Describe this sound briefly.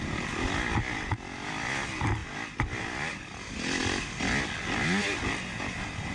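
Off-road dirt bike engine revving up and down continuously as it is ridden hard along a twisting woods trail, with frequent knocks and rattles from the bike hitting rough ground.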